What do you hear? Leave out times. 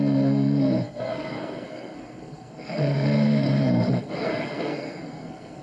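A man snoring in his sleep.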